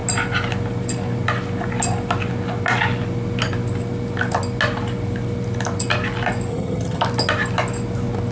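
Metal spoon stirring liquid in a glass mixing bowl, clinking against the glass in irregular light taps, over a steady low hum.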